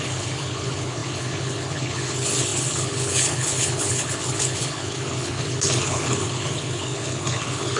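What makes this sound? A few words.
deep frying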